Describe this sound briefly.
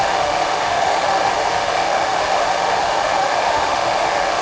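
Hairdryer running steadily, blowing air over a freshly bathed dog's wet coat, an even rushing hum that doesn't change.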